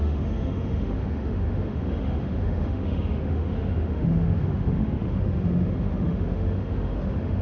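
Steady low rumble of engines and machinery running.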